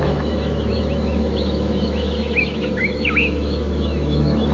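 Wild birds chirping, with a cluster of quick sweeping chirps in the middle, over a low steady drone.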